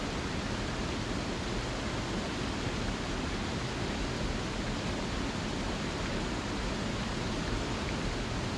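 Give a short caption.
Small mountain creek's flowing water: a steady, even rush of noise that does not change.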